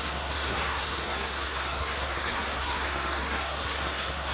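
Crickets chirping faintly: regular high chirps about two and a half times a second over a steady, higher continuous trill.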